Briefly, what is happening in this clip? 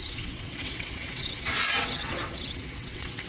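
Food sizzling on a hot Blackstone flat-top griddle.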